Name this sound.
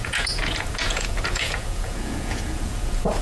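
metal hardware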